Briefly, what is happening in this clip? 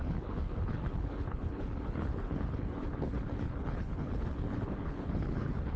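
Loud, steady wind buffeting on the microphone of a scooter rider at road speed, with the scooter's engine and road noise underneath.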